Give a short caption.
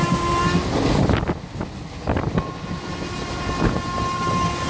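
A WAM4 electric locomotive's horn sounding five long blasts, one after another, as the express runs at speed, heard from a coach behind it. Under the horn, the wheels clack rhythmically over the rail joints and the run makes a steady rushing noise.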